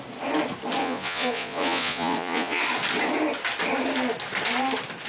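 English bulldog puppies play-fighting, giving many short pitched whines and grunts in a row, mixed with scuffling and clicks on the tile floor.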